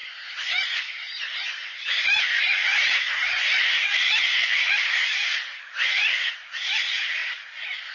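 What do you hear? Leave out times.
Gang-gang cockatoo calling: a long run of grating, creaky calls, some in quick series and some packed into dense bouts.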